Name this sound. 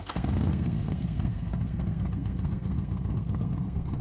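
motorcycle engine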